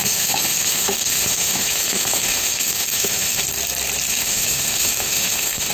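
Fish pieces deep-frying in hot oil in a pan: a steady sizzle with frequent crackles and pops.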